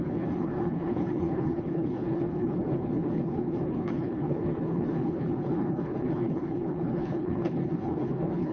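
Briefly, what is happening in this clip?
Steady cabin drone of a Boeing 737-800 in flight, heard from inside the cabin over the wing: the CFM56-7B turbofans and the airflow along the fuselage, with a few faint clicks.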